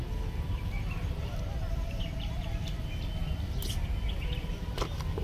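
Small birds chirping and calling faintly over a steady low rumble, with a couple of sharp clicks about four and five seconds in.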